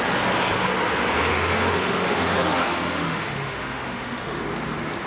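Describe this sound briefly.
Street traffic with a motor vehicle's engine running close by, a steady low hum that slowly shifts in pitch over the traffic noise.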